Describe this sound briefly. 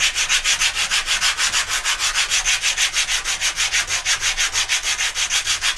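A small wooden block rubbed back and forth by hand on a flat sandpaper board, hand-sanding in rapid, even strokes.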